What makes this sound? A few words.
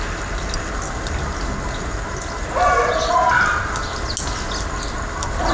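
chicken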